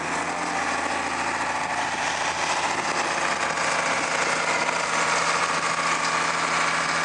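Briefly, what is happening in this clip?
Challenger MT655B tractor's diesel engine running steadily, its speed stepping up and back down several times.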